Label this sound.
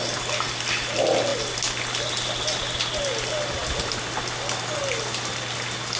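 howler monkey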